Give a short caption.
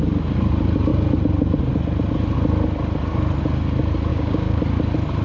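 A vehicle engine running steadily.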